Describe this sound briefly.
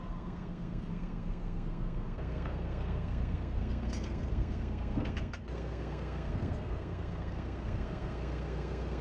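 John Deere tractor's diesel engine running steadily, with a few short knocks.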